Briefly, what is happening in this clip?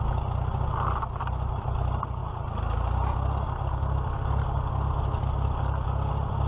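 Farmall H tractor's four-cylinder gasoline engine running steadily while the tractor is driven, heard close to its upright exhaust stack. The engine is running on its freshly reinstalled carburetor.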